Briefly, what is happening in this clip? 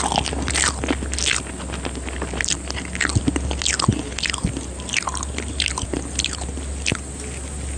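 Close-miked eating sounds: chewing and crunching on rice with fish curry and fried fish, with many quick wet mouth clicks.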